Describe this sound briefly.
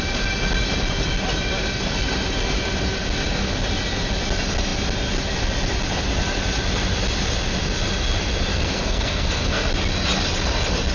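Empty steel coal hopper cars of a freight train rolling past: a steady, loud low rumble of wheels on the rails, with faint thin high tones running above it.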